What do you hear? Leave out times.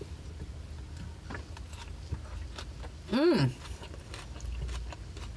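A person chewing a mouthful of coleslaw, with faint crunching and small mouth clicks.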